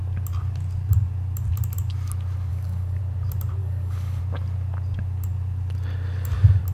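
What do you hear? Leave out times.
Scattered computer mouse and keyboard clicks over a steady low hum.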